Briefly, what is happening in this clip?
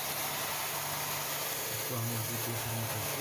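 Pressure washer running steadily, its motor humming under the hiss of the water jet spraying the condenser coil and sheet-metal casing of an air conditioner's outdoor unit.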